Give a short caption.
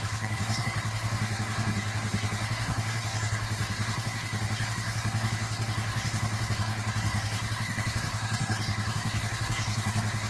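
Honda Rancher 350 ATV's single-cylinder four-stroke engine idling steadily.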